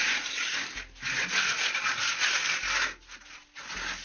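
Long straight-edge scraped across fresh cement plaster on a wall, levelling it: a short rasping stroke, then a longer one from about a second in, going quieter near the end.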